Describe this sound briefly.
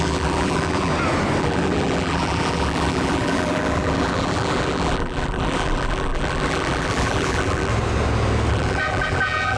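Diesel engines of a line of tractors, a John Deere and New Holland tractors among them, running steadily as they drive past one after another on a wet road.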